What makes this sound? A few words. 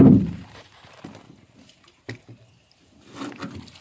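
boat hull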